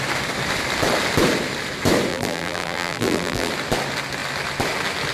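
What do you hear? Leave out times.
Strings of firecrackers crackling continuously.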